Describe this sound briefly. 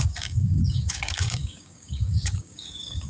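Outdoor riverbank ambience.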